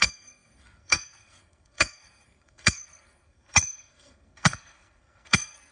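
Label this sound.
sledgehammer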